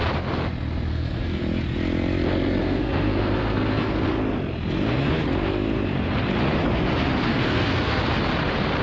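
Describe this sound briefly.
Motocross dirt bike engine revving hard under the rider, heard from a helmet camera. Its pitch climbs again and again as it pulls through the gears, with several short lulls where the throttle comes off.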